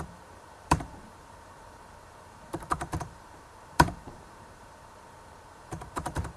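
Computer keyboard keystrokes: small quick runs of a few key clicks, with single separate taps between them, as numbers are typed into a calculator.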